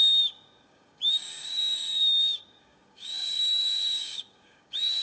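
Small survival whistle from a camping knife's kit, blown in repeated long blasts of a second or so each, one steady high note with an airy hiss, short gaps between them. A thin, feeble signal whistle, its note a 'dying' whistle.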